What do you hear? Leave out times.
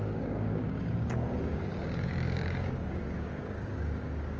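Motorcycle engine running under way, heard from the rider's seat with wind noise on the microphone.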